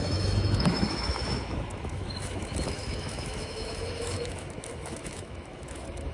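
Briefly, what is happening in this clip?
Roadside street traffic running steadily.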